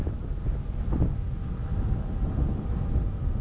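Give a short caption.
Wind buffeting the microphone over the rumble of an electric unicycle's tyre rolling on concrete and brick paving, with a faint whine that rises and falls in pitch.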